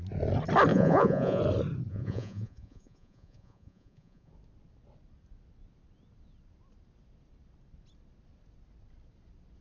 sent at 09.03.2011 23:00
Dogs, Michael, tent
Bolu Province, Turkey, 12 July 2010, 22:57